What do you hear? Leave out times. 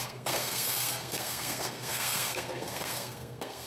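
Red plastic cups being slid and shuffled quickly across a wooden tabletop: a continuous scraping rub with brief pauses.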